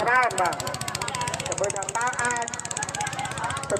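Mostly speech: people talking loudly among a crowd, over a steady, fast-pulsing hum like a small motor running.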